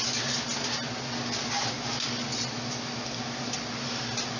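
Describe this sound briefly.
Loose wires being pushed aside inside a metal PC case: a soft rustle with a few light clicks and taps, over a steady low hum.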